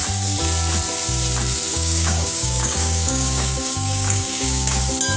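Potato strips and spice masala sizzling in hot mustard oil in a wok, stirred and turned with a metal spatula.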